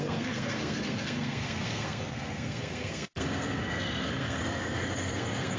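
Busy street-market ambience: a steady din of background voices and traffic rumble, broken by a short gap a little over halfway through.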